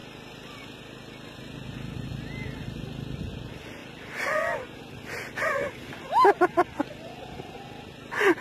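Women laughing: a couple of short vocal sounds, then two bouts of rapid, choppy laughter, the second near the end, over steady outdoor background noise with a low rumble swelling for a couple of seconds early on.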